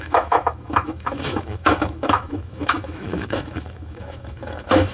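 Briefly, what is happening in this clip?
Irregular light clicks and taps of hands working among plastic trim and wiring in a car's wheel well.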